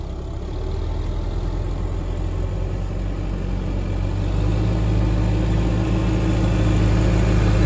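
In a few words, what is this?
tractor engine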